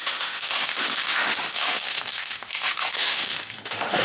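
Plastic wrapper crinkling and crackling in irregular bursts as it is peeled and torn off a blind-bag toy container.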